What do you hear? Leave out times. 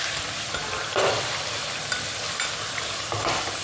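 Mutton chops sizzling in hot coconut oil in a pan while a spatula stirs them, scraping and knocking against the pan many times.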